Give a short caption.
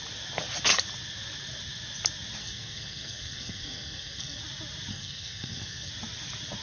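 Steady chorus of insects droning in the background, with a few sharp clicks on top.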